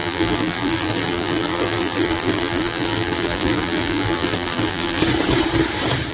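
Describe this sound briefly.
Electric hand mixer running steadily, its beaters whipping a thick cream mixture in a glass bowl.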